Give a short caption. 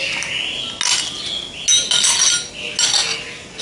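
Stainless steel kitchen faucet's mounting parts being handled and screwed onto its base: scattered metal clinks and clicks, with some soft rustling.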